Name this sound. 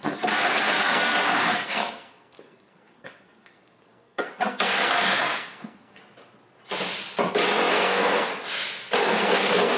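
cordless driver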